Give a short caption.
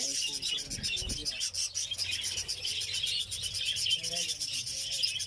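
A colony of budgerigars chattering and chirping continuously, many birds at once.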